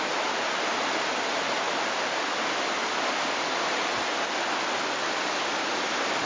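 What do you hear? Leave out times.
A fast mountain river rushing through a rapid: a steady, unbroken whitewater rush.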